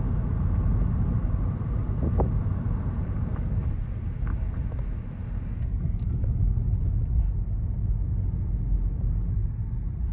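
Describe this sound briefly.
Car interior driving noise: a steady low rumble of engine and tyres on the road, easing off in the last part as the car slows.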